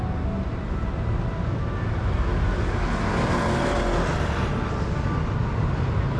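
A car passing on the street, growing louder to its closest about three and a half seconds in and then fading, over a steady low rumble of road traffic.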